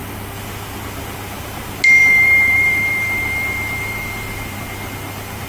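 A single bell-like ding about two seconds in: one clear, bright tone struck once that rings away over about three seconds, over a faint steady hum.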